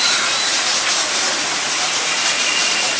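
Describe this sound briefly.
Liquid poured from a funnel onto a hot flat griddle around pieces of meat, sizzling and hissing with steam.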